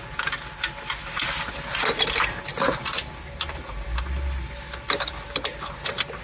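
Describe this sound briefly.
Light, irregular metal clicks and taps as a stainless steel turbo pipe, its flange gasket and bolts are handled and fitted by hand.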